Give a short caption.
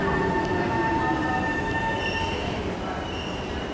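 SMRT C151 metro train running into the station and braking to a stop, its motor whine falling steadily in pitch over the rumble of wheels on rail.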